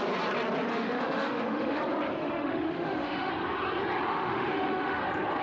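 A formation of BAE Hawk T1 jets with Rolls-Royce Turbomeca Adour turbofans flying past, making loud, steady jet noise whose pitch drifts gently up and down as they pass.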